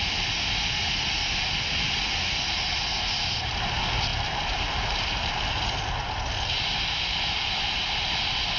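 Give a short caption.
Steady wind rush on the microphone of a Ducati GT1000 motorcycle under way, with a low engine drone underneath. The rush dips briefly now and then.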